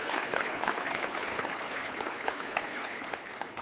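Audience applauding: dense, even clapping that eases slightly toward the end.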